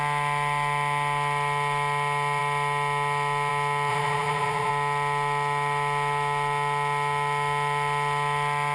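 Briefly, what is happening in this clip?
RC model plane's motor and propeller heard up close from on board, running steadily at a constant, whining pitch.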